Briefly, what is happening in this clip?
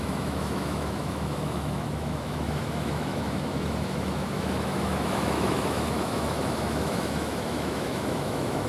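RORO cargo ship's diesel engine giving a low pulsing hum as the ship passes, over the rushing wash of water along its hull and wind on the microphone.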